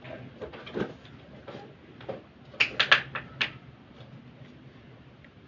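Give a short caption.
Fabric handling: cotton appliqué cloth and nylon net rustling and scratching under the fingers.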